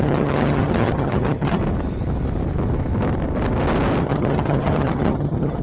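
Strong Vinessa wind buffeting the camera microphone: loud, steady, low wind noise that surges slightly.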